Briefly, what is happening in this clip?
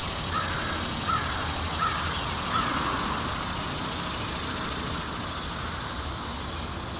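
Backyard ambience while a compound bow is held at full draw.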